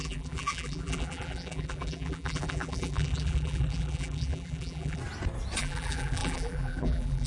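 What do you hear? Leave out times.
Low background hum with a few small sharp clicks from soldering work, and brief faint bird calls.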